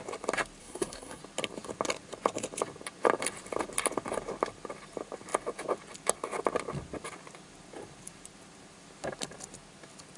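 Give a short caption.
Treble hooks, their rings and a metal tool clinking and clicking as the hooks are fitted to the screw eyes of a cork popper lure: a dense run of light metallic clicks.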